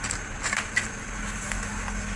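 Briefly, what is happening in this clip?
Scattered sharp clicks and light scraping as banana-leaf-wrapped fish parcels are pushed into glowing charcoal embers with a wooden stick.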